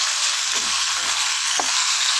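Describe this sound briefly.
Pekasam fish frying in oil in a non-stick pan, giving a steady sizzle, while a spatula stirs it now and then. The fish is being fried long enough to break apart into pieces.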